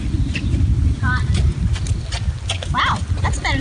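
Horse's hooves on arena sand as it canters on a longe line, a loose run of irregular dull hoofbeats. A few short vocal sounds from the handler come in about a second in and near the end.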